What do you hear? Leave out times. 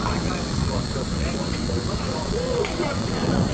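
Scattered, faint players' voices and calls across the field.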